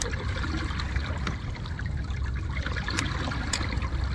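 Water trickling and lapping against a fishing kayak's hull over a steady low rumble, with three sharp clicks.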